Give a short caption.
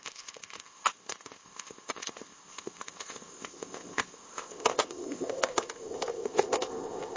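Sped-up digging: a shovel working the ground in rapid, irregular clicks, knocks and scrapes.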